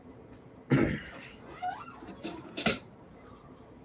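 A person coughing: one loud cough about a second in and a shorter one just before three seconds.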